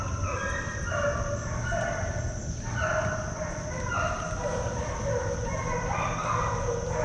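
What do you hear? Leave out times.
A pack of deer hounds baying on a running deer's trail.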